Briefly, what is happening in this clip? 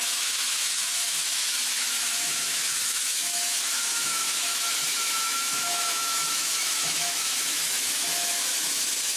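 Steam locomotive C61 20 venting steam in a loud, continuous hiss as it moves slowly past.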